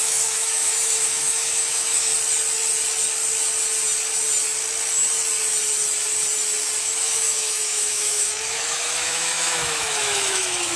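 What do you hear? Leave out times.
Angle grinder sharpening the cutting edge of a steel lawn-tractor mower blade: a steady motor whine under a harsh grinding hiss.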